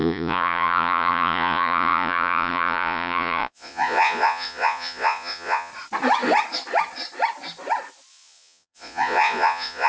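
Zebra calling: a rapid run of high, barking yelps, each dropping in pitch, repeated in several bursts with a short break about seven and a half seconds in.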